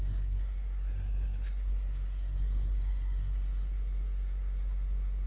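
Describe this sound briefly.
Honda Prelude 2.0 16v's four-cylinder engine idling steadily, heard from inside the cabin.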